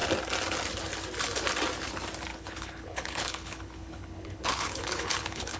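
Packaging crinkling and rustling in an irregular run as items are lifted and handled out of a box, over a faint steady hum.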